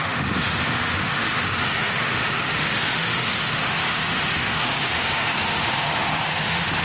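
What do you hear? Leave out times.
A steady low engine drone under an even outdoor hiss, holding level without a break.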